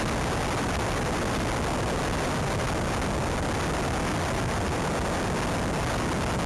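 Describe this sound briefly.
Loud, steady wind buffeting on the microphone mounted on a Greenpower electric race car running at speed, mixed with road rumble from the tyres.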